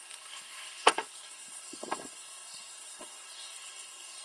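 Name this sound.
knock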